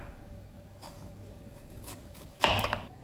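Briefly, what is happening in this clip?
A sharpened kitchen knife rubbing along a belt strop loaded with green polishing compound.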